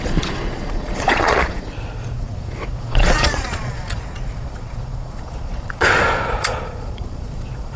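Water sloshing and wet weed rustling as vegetation is stripped off a hollow-body frog lure. Then a cast: a sharp swish and a whirring casting-reel spool falling in pitch. Later a short rush of noise ends in a sharp click.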